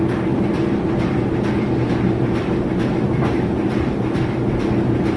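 Gas furnace running, its newly replaced draft inducer motor humming steadily along with the burners, with a light regular tick about twice a second.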